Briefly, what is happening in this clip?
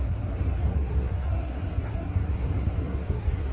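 A steady low rumble with a rushing hiss above it, heard inside the cabin of a RapidKL MRT Kajang Line train (Siemens Inspiro) running at speed.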